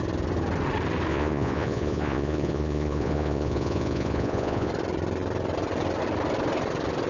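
An engine running steadily at an even speed, close to the microphone.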